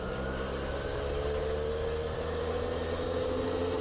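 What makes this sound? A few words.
moped engine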